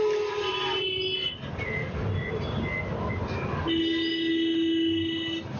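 Two long vehicle horn blasts from passing road traffic, the first at the start lasting about a second and a half, the second lower in pitch and about two seconds long from around four seconds in, over a steady din of traffic and butter sizzling on a hot griddle.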